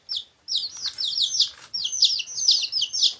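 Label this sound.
chick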